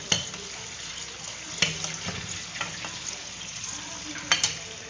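Oil sizzling steadily as stuffed dough dumplings (karigadubu) deep-fry in a kadai at medium heat, with a few sharp clicks of a metal slotted spoon against the pan as they are turned.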